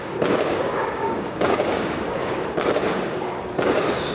Sound effects > Natural elements and explosions
Fireworks in Lima 01-01-2026 (excerpt)
I've recorded it in January 01, 2016 at 12:02 AM, at Santiago de Surco neighborhood in Metropolitan Lima, near Chorrillos, in an apartment backyard. It sounds like a battlefield from New Year's Eve to past midnight (And so in "Holy" Christmas Eve night. I uploaded an excerpt because some people ruined the original 11-minutes record. You can use it for a war battle scene.
Battle, Combat, Explosion, Rumble, War